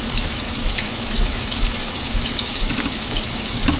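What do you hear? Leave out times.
Floured fish pieces deep-frying in hot oil in a cast-iron skillet: a steady sizzle with scattered pops and crackles.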